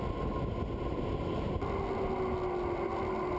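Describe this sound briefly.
Wind rushing over a GoPro's microphone as a bicycle rolls down a fast descent, a loud, steady noise.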